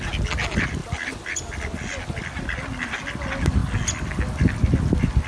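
Mallard ducks quacking in a string of short, soft calls, over the low rumble of wind buffeting the microphone.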